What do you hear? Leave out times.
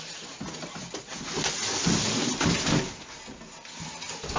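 A large ceramic set being unpacked and handled.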